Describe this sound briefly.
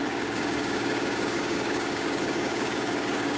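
Overlocker (serger) running steadily at sewing speed, stitching along the edge of a fabric strip.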